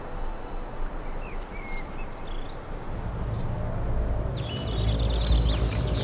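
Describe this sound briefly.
Outdoor forest ambience: a steady hiss with a few short chirps.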